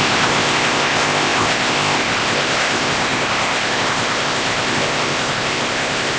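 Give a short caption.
Work Zone angle grinder grinding the cutting edge of a hedgecutter flail to sharpen it.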